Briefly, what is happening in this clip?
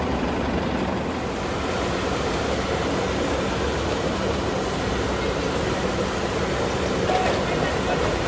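New Flyer C40LF CNG city bus engine running, with street traffic around it.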